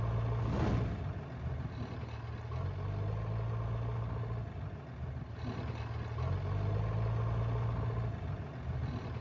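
Tractor engine running steadily with a low hum, easing off and picking up again a few times. A single knock comes about half a second in.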